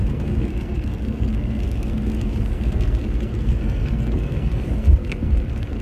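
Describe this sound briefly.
Car driving on a wet road, heard from inside the cabin: a steady low engine and road rumble with a hiss of tyres on the wet surface.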